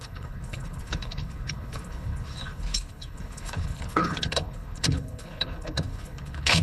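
Light metallic clinks and taps of suspension parts and hand tools being handled while a front suspension arm is refitted, over a steady low hum.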